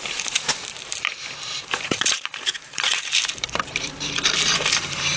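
Handling noise from a hand-held camera: irregular sharp clicks and crackles over a steady hiss. A low steady hum comes in a little past halfway.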